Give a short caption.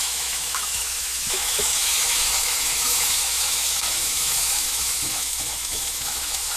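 An egg sizzling in a hot frying pan with diced onions, stirred and scrambled with chopsticks that click against the pan.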